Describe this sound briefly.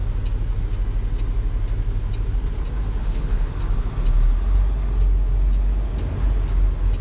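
Semi truck's diesel engine and road noise heard from inside the cab while driving: a steady low drone.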